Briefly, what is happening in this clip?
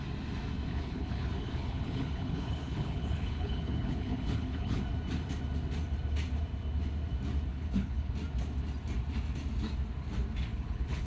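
Diesel freight locomotive sounding its multi-chime air horn in a series of long blasts with short breaks as it approaches a grade crossing.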